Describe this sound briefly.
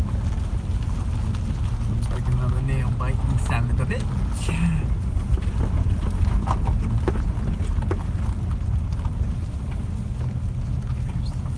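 Pickup truck in four-wheel drive crawling over a rough gravel desert track, heard from inside the cab: a steady low rumble of engine and tyres with frequent clicks and rattles from stones and the cab.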